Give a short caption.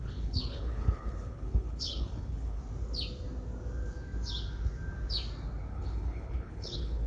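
A bird chirping repeatedly.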